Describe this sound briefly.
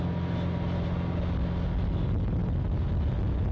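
Car driving on a dirt road, heard from inside the cabin: a steady engine drone with low tyre and road rumble.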